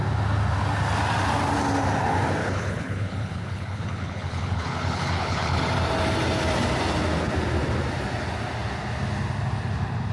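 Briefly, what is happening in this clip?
Heavy trucks passing on a highway one after another: diesel engines running and tyre noise that swells and fades with each pass.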